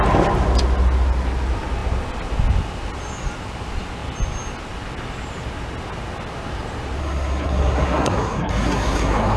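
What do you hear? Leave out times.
Rover SD1 electric fuel pump running, powered straight from the battery through a power probe: a faint, steady low hum. It shows that the pump itself works when given power.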